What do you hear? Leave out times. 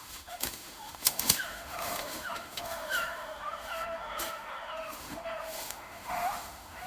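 A pack of beagles baying together in a continuous overlapping chorus, the hounds in full cry as they run a scent trail.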